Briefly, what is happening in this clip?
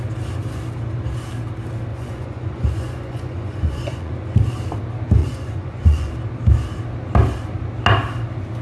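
Wooden rolling pin rolling out dough on a marble countertop: soft, repeated rubbing strokes.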